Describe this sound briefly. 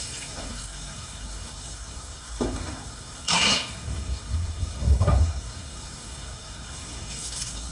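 Water running from a kitchen tap into a sink, with a few knocks and clatters.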